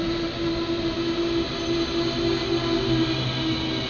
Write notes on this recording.
At the station platform, The train arrives, Walk into the car